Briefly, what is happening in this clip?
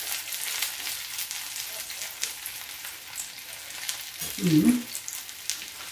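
Cabbage cutlets frying in oil in a pan: a steady sizzle with crackles throughout, and a few brief clinks of cutlery.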